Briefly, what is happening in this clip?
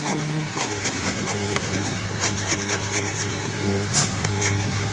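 The sharp spine of a kukri scraped repeatedly along wood, a run of short scratchy strokes that shave off fine tinder for a fire. A steady low hum runs underneath.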